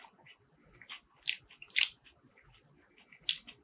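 Chewing a mouthful of air-fried vegetable croquette with a crisp crust: several short, separate crunches with gaps between them.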